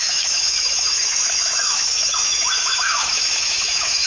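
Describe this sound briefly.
Rainforest brook trickling and gurgling steadily.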